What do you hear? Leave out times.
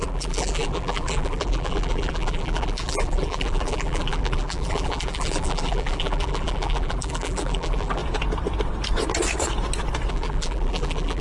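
Close-up eating sounds: wet chewing and slurping of sauced noodles and enoki mushrooms, with utensils clicking and scraping on a metal tray, over a steady low hum.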